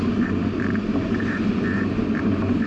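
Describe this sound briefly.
Steady wind and rolling noise from riding a bicycle, with a constant low hum underneath.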